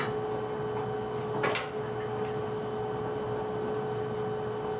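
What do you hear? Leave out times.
A steady electrical hum in the room.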